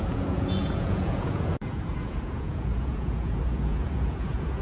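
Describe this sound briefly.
Steady low rumble of outdoor city traffic.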